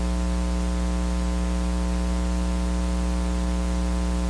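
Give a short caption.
Steady electrical mains hum, a low drone with a buzzy stack of overtones, over a constant hiss; no other sound comes through.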